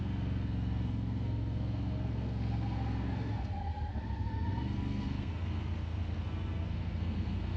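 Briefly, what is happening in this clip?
CFMOTO 1000cc motorcycle engine running at low, fairly steady revs while riding over rough dirt, with a steady rushing noise of wind and tyres.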